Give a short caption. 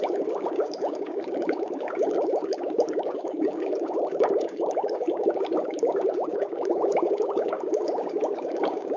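Steady, muffled bubbling water, a dense continuous churn without pauses.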